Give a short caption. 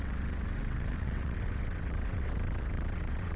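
Predator 212cc single-cylinder four-stroke inboard engine running loud and steady, driving the canoe's propeller shaft.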